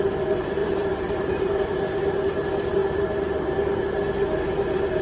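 A steady machine hum with several held tones, unchanging throughout.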